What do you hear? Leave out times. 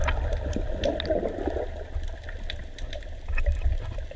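Muffled underwater sound picked up by a camera in a waterproof housing.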